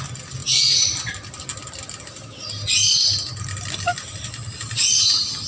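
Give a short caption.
Holland lop rabbit moving about a wire cage at a clay pot bowl: a few sharp knocks with a string of short scratchy scrapes between them.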